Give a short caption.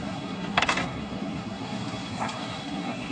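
Double-stack intermodal freight train rolling past with a steady rumble of wheels on rail. A few short, high squeals come from the wheels.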